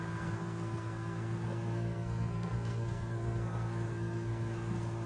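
Outboard motor of a coaching launch running at a steady speed, an even hum that holds one pitch.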